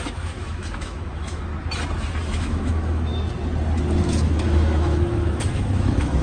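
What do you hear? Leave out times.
Steady low rumble of a vehicle engine, with scattered clicks and knocks from plastic container lids and a metal ladle against plastic cups.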